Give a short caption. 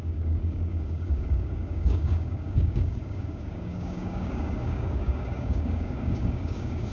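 Tram running along its rails, a steady low rumble heard from inside the car.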